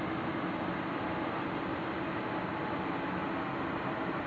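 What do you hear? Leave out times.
Steady mechanical drone with a constant hum, from the generators and equipment running the floodlights and broadcast trucks.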